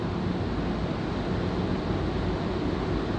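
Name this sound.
dog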